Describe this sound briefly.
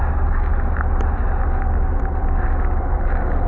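Coal gondola cars of a Canadian Pacific freight train rolling past: a steady rumble of steel wheels on rail.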